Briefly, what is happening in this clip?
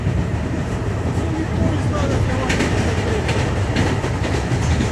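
Inside a suburban train's passenger car: the steady low rumble of the running carriage, with scattered clicks and rattles and passengers' voices murmuring in the background.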